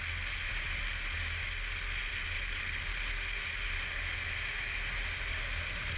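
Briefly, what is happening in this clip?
Snowmobile engine and track running steadily at trail speed, with a heavy low rumble.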